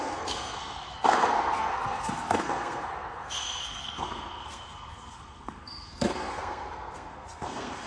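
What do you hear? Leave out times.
Tennis rally on an indoor hard court.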